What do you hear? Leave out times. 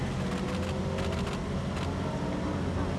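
Steady low engine drone, like a nearby running engine or generator.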